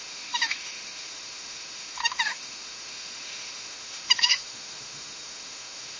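Three short, high-pitched animal calls about two seconds apart, each a quick cluster of notes, over a steady faint hiss.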